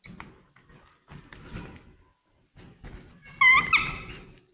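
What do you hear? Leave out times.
Baby monkey squeaking.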